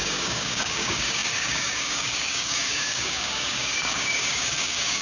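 Sealed plastic snack packets rustling as they are handled and rubbed against each other, heard as a steady hissing rustle.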